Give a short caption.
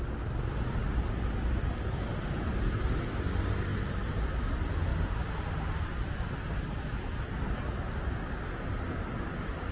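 Steady road traffic noise from a busy multi-lane city road: cars and taxis passing close by, a continuous rumble with no single vehicle standing out.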